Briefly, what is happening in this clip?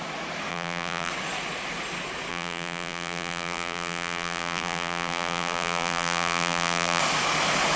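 A diesel-electric passenger locomotive and its train approach, the engine's running and the rumble of the wheels growing steadily louder as it draws near.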